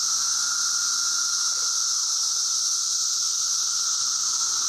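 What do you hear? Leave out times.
Dense chorus of Brood XIII periodical cicadas (seventeen-year cicadas): a loud, steady, high-pitched whine, with a lower droning call beneath it whose notes now and then drop in pitch at their ends.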